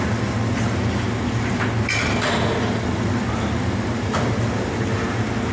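Motor-driven rotator slowly turning a welded structural-steel elevator hoistway frame: a steady low mechanical hum, with two sharp metal knocks about two seconds in and a fainter one later.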